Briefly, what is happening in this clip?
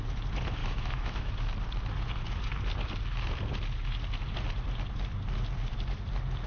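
Wind buffeting the bare microphone of a handlebar-mounted GoPro HERO10 on a moving bicycle, a steady low rumble, with frequent irregular knocks and rattles running through it.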